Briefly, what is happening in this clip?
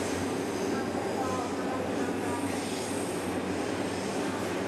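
JR East E235-1000 series electric train pulling out of an underground station platform, its cars running steadily past with wheel and motor noise and thin high wheel squeals.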